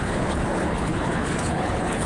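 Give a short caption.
Steady city street background noise: a continuous low rumble and hiss with no distinct events.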